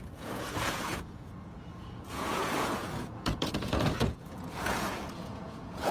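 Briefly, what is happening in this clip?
Plastic microgreen flats being slid across the bed of a pickup truck: several scraping slides.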